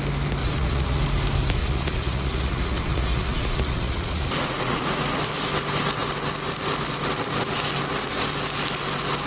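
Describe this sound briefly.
Stick (shielded metal arc) welding arc crackling and sizzling steadily as the electrode burns along a weld joint in steel plate.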